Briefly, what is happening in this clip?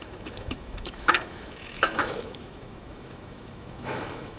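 Scattered light clicks and knocks from a mountain bike held almost still, about a dozen spaced irregularly.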